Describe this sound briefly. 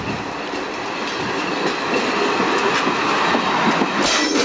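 Freight wagons rolling down a shunting hump: steel wheels clattering over rail joints and points.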